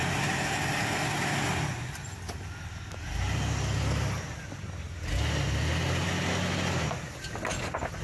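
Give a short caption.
Jeep Wrangler TJ engine revving in about five separate bursts as it crawls over rocks at low speed, the pitch rising and falling with each push of the throttle.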